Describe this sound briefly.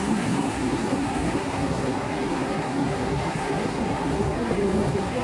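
Touchless car wash dryer blowers running, a really loud, steady rush of air with a faint steady hum underneath.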